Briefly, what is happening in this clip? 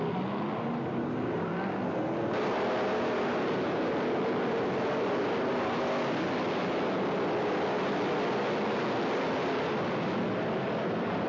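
A pack of race cars running laps together, many engines at once with their pitches rising and falling as the cars come round and pass.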